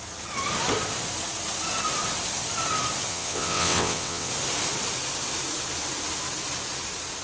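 Crushed stone pouring and sliding out of a tractor trolley's raised tipping bed as it dumps its load: a steady rushing hiss, with the tractor's engine running underneath.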